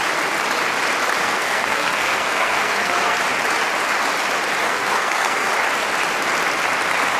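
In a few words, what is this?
audience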